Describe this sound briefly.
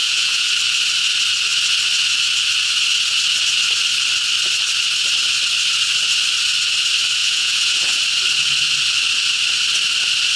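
Dense, steady insect chorus: a constant high-pitched drone that never pauses or changes.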